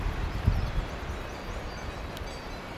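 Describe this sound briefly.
Steady rushing of a mountain stream in the background.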